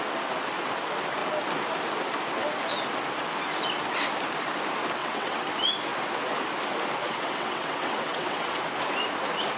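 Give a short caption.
Steady heavy rain falling.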